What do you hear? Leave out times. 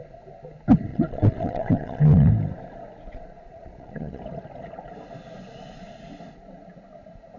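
Scuba diver breathing through a regulator underwater: a hiss on each inhale.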